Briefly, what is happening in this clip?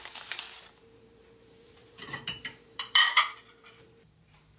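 Close tabletop handling sounds.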